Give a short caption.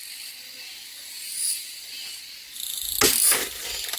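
Knife chopping food on a wooden cutting board.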